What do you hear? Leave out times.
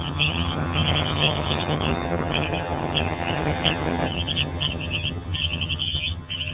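Great tit nestlings in a nest box calling, a rapid run of short high chirps.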